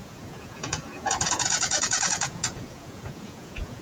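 Marker scratching on paper as a rectangle is drawn: a faint run of quick rasping strokes starting about a second in and lasting about a second, with a light tap just before and after.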